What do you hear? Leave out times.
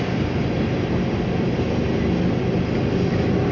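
Southbound fuel train of tank cars rolling past on the rails, a steady loud rumble.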